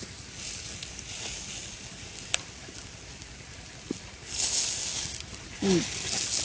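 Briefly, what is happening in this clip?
Clams on a charcoal grill sizzling and bubbling in their shells as scallion oil is spooned onto them.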